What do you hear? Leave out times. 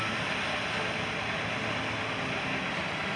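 The car ferry Princess Seaways' engines and propellers rumbling steadily close by, with its wake churning the water.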